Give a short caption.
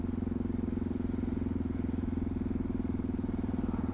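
Yamaha MT-03 660's single-cylinder engine running at a steady, unchanging speed, its firing pulses heard as an even, rapid pulsing.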